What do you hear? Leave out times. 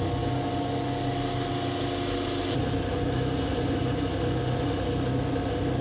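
Wire wheel brush spinning in a drill press, scrubbing rust off small steel parts such as screws and a chain held against it: a steady motor hum under the scratchy rasp of the wire bristles.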